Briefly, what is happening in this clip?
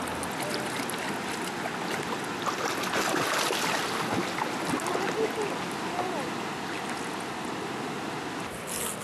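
River water running over stones, with splashing as a whole salmon is rinsed in the shallows.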